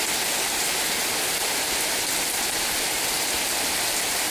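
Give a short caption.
Steady heavy rain falling on ground, puddles and garden foliage: an even, unbroken hiss.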